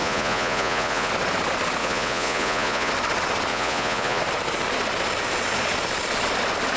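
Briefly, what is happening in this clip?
Westland Wessex helicopter running on the ground: a steady, loud rush of turbine and rotor noise that hardly changes.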